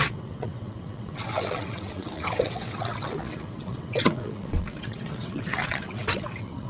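Water lapping and trickling against a small boat's hull in a series of light, irregular splashes, over a faint steady low hum.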